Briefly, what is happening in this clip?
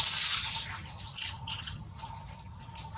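Newborn macaque suckling hard at its mother's nipple.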